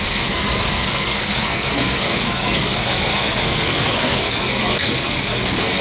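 Engine of an old crawler piling crane running steadily as the machine is loaded onto a low-loader trailer. Sharp metallic clanks come about one and a half, four and four and a half seconds in.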